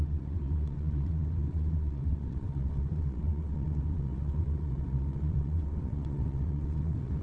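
Airliner cabin noise on final approach: a steady low rumble of the engines and airflow heard from inside the cabin, with a faint steady high tone over it.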